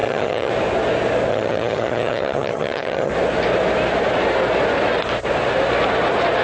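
Ballpark crowd murmuring steadily, with a single sharp crack of a bat on the ball about five seconds in, after which the crowd noise swells as the ball is fouled up into the stands.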